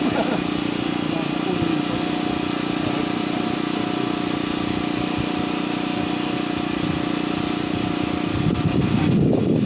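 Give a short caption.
A steady mechanical hum with several even pitch lines.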